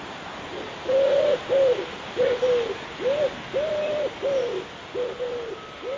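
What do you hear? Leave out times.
A pigeon cooing.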